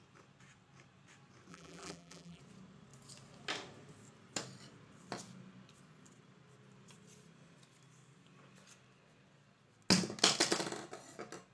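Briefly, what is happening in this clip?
A sheet of paper being handled and shifted on a wooden table: scattered light rustles and taps.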